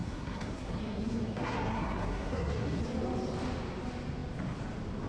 unterhalb der freitragenden wendeltreppe mit 164 gusseisernen stufen
beneath the spiral stair
the city, the country & me: october, 2008